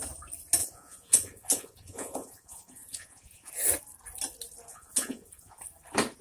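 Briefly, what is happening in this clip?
Squid adobo simmering and sizzling in a stainless steel pot with a steady hiss.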